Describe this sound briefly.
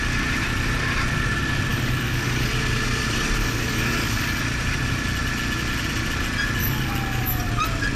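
Quad-bike (ATV) engine running steadily at low trail speed, a low drone with a thin high whine above it.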